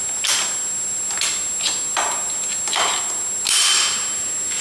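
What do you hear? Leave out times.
Steel wrenches clinking against the nuts and change gears of an American Pacemaker lathe as a gear is bolted on and its backlash set: irregular metallic clicks and taps, some ringing briefly, with a few short scrapes.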